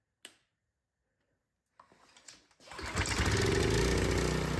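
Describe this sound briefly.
A click.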